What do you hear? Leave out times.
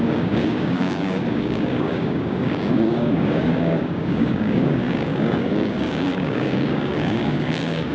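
Four-stroke motocross bike engines revving hard and dropping off again and again, the pitch climbing and falling as the throttle opens and shuts over the jumps.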